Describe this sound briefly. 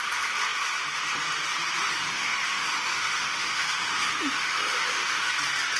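Toy train's small motor and plastic gears whirring steadily as it runs around its plastic track.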